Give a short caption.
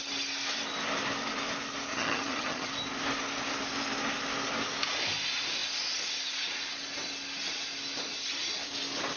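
Milking machine vacuum hissing steadily as milking units are put on cows' teats, with a steady low hum under it.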